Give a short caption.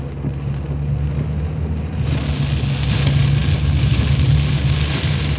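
Heavy rain pelting the windshield and roof of a 1985 Cadillac Cimarron, heard from inside the cabin over the steady hum of the car's engine and tyres on the wet road.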